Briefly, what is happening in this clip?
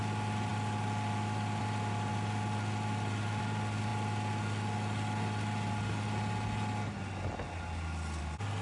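Farm tractor engine running at a steady speed, heard from the operator's seat.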